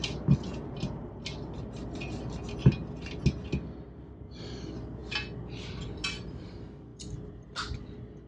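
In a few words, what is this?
air blow gun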